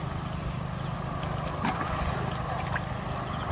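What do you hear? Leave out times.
Hands groping through shallow muddy water, making small splashes and wet squelches.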